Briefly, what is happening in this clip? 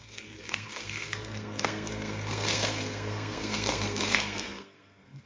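Plastic shrink wrap on a cardboard box being snipped with scissors and torn and crinkled as it is pulled off, in a series of short rips and rustles.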